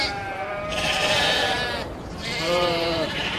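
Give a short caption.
Sheep bleating, many quavering calls one after another with hardly a pause.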